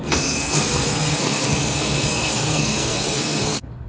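Shower water spraying after the valve handle is turned on. It starts just after the beginning, grows fuller before a second in, runs steadily and stops abruptly near the end.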